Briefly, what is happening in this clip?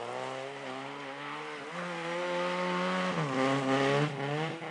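Lada 2107 rally car's four-cylinder engine revving hard, its pitch climbing and dropping over and over as the car slides through a muddy corner.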